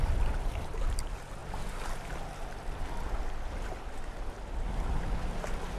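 Wind buffeting the microphone over choppy open water, a steady low rumble with the wash of waves, with a few light clicks.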